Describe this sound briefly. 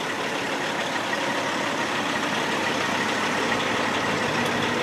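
Diesel engine of a 2006 Freightliner FLD120 dump truck, a 475-horsepower Caterpillar, running steadily while the hydraulic hoist raises the dump box.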